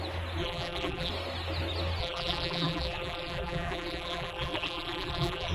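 A flock of young Japanese Shamo chicks peeping continuously, many rapid downward-sliding peeps overlapping one another, over a steady low hum.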